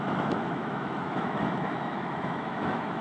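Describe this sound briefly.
Claas Lexion 770 TerraTrac combine harvester running under load while threshing wheat: a steady engine and machinery drone with one constant low tone.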